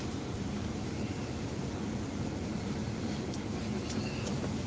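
Steady low engine and road rumble heard from inside a car's cabin as it drives slowly, with a few faint ticks about three and a half seconds in.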